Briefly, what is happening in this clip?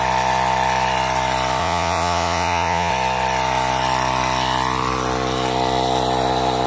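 Portable electric tyre inflator's small piston compressor running steadily, pumping air through its hose into a deflated car tyre.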